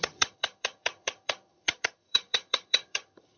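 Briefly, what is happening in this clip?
A wrench working the bolts on the brake housing cover of a Case 430 tractor, loosening the stuck left rear brake assembly.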